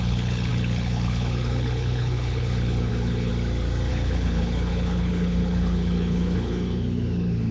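BMW N54 twin-turbo straight-six idling steadily while it warms up from cold.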